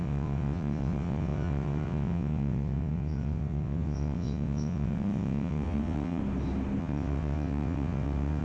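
A Shinkansen bullet train running: a steady rumble with a low hum that moves up in pitch about five and a half seconds in.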